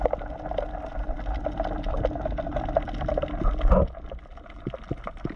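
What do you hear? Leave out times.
Underwater water noise around a diver's camera: bubbling and sloshing with a low rumble and scattered knocks, over a steady hum.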